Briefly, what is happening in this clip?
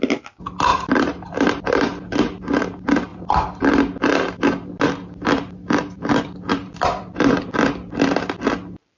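Lumps of chalk being bitten and chewed close to the microphone.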